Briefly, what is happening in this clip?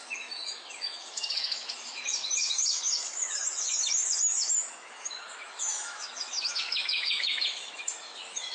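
Birds singing: a busy stream of high chirps and trills one after another, with a few short held whistles.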